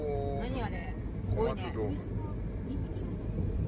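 Steady low road and engine noise inside a moving car's cabin at highway speed, with a person talking over it for the first couple of seconds.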